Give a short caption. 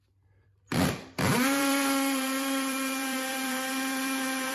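Ryobi hammer drill with a 1/8-inch bit boring through a wooden tack strip into the concrete slab. It gives a few short bursts.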